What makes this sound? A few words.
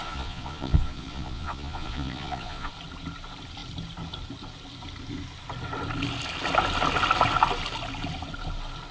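water splashing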